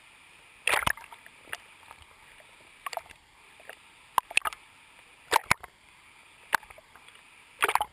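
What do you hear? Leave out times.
Water sloshing and slapping against a camera held at the surface of a river, with sharp irregular splashes.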